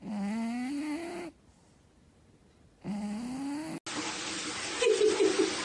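A sleeping cat snoring, two long breaths each with a whistling tone that rises in pitch, with near silence between. Then a steady hiss of running water, broken just before the end by a short cluster of loud quick pulses.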